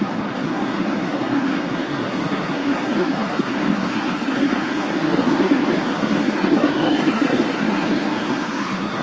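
Steady outdoor background noise, an even hiss with no distinct animal calls.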